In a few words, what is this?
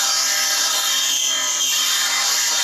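bench grinder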